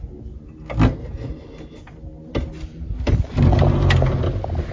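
Phone handling noise: a couple of sharp knocks, then fingers rubbing and scraping over the phone, loudest in the last second and a half.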